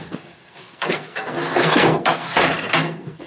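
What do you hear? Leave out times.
Plastic laundry tub being tipped and shifted by hand, scraping and rubbing loudly in several stretches.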